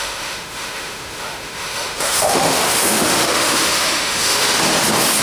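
Cardboard box and protective wrapping rustling and scraping as a round mirrored glass tabletop panel is pulled out of its packaging, loudest from about two seconds in until shortly before the end.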